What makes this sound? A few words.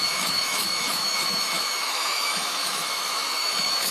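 hand mixer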